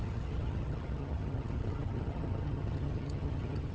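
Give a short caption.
Inside a moving car: a steady low rumble of engine and road noise.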